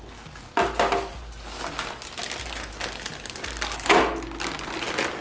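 Plastic food packaging crinkling and rustling as ingredients are grabbed and handled, with two louder bursts, about half a second in and about three and a half seconds in.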